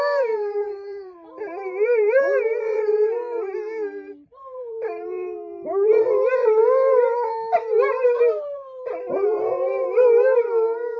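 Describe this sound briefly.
Alaskan Malamutes howling: long howls that waver up and down in pitch, with short breaks between them.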